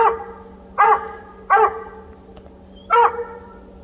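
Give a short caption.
Mountain cur tree barking.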